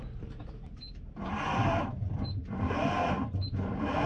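Sailboat autopilot's chain-drive motor, just repaired after a gear failure, running in three short runs of about a second each, its pitch rising and falling with each run. Short high beeps come just before the runs.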